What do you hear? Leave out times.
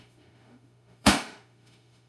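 A latex balloon popped with a toothpick.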